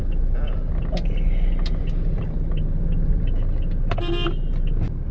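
Car idling, heard from inside the cabin as a steady low rumble, with one short car-horn toot of about half a second a little past four seconds in.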